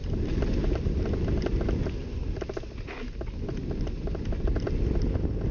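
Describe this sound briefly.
Mountain bike descending fast on a loose gravel track: wind buffets the microphone under a constant low rumble, while the tyres crunch over stones and the bike clatters over bumps.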